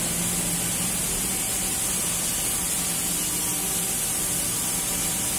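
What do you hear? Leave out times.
Circular knitting machines running together in a knitting hall: a loud, steady mechanical din with a strong high hiss and a low hum.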